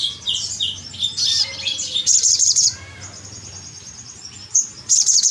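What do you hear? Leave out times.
Male sunbird (sogok ontong) singing in short bursts of fast, high-pitched chirping trills, about eight to ten bursts with short pauses between.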